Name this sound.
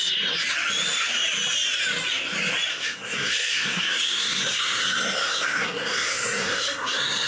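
pig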